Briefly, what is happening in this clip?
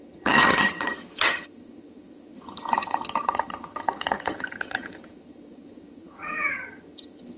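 Ice cubes clinking against glass tumblers in a few sharp knocks.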